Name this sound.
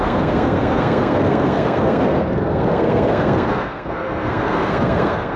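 wind noise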